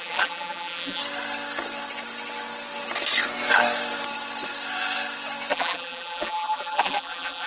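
Scattered sharp clicks and taps of small screws and a thin metal bezel frame being handled on an LCD TV panel, the loudest about half a second in and around three and a half seconds in.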